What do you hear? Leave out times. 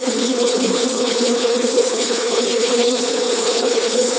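Recorded sound of angry bees played back as an elephant deterrent: a loud, steady swarm buzz.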